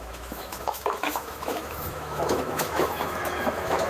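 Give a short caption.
Clattering knocks as a plastic basin and a bucket are handled.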